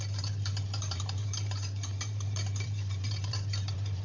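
A utensil stirring a simmering cream-and-mustard sauce in a pan, with rapid, irregular light clinks and scrapes against the pan, over a steady low hum.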